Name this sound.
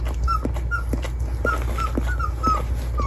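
puppy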